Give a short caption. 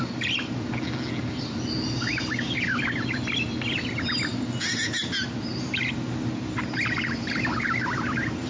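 Female budgerigar chattering and warbling.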